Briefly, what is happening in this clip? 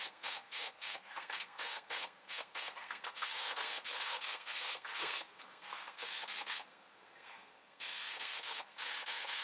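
A gravity-feed spray gun run on compressed air hisses as it sprays paint, in bursts at each pull of the trigger.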